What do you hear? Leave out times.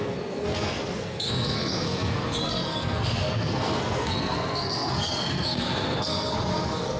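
Pickup basketball game on a hardwood gym floor: sneakers squeak in many short, high chirps over the ball bouncing and players' feet thudding, echoing in the large gym.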